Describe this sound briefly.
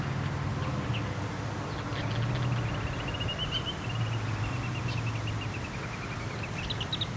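Ruddy turnstones calling in quick, high twittering rattles, in two longer bursts, over a steady low rumble.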